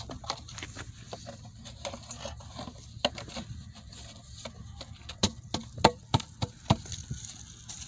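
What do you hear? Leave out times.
Hacksaw cutting through a black drainage pipe in quick back-and-forth strokes.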